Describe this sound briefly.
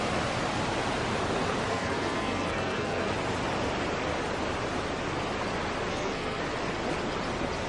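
Stream water rushing over rocks and small cascades.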